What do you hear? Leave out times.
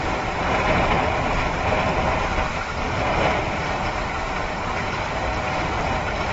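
Water rushing and splashing against the hull of a Mistral Superlight windsurf board sailing through chop, with wind rumbling on the microphone. The rush swells louder a couple of times as the board picks up speed.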